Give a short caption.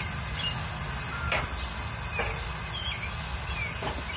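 Outdoor gas burner flame running with a steady low rumble, while small birds chirp again and again in the background.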